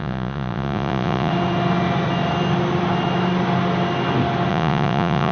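Claas Lexion 770TT TerraTrac combine harvester running, a steady machine drone with several steady tones that grows louder about half a second in as the combine comes closer. A short high beep repeats four times in the middle.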